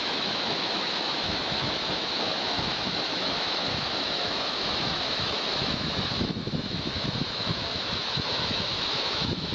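Waterfall pouring down a rock face into a pool: a steady, loud rush of falling water.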